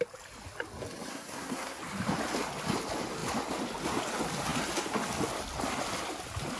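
Shallow muddy river water splashing and churning as a wading man beats it with his arms around mangrove roots, flushing out shrimp for bait. It starts softly and grows into steady heavy splashing about one and a half seconds in.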